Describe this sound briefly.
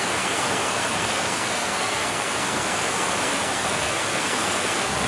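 Waterfall pouring into a pool: a steady, even rush of falling water.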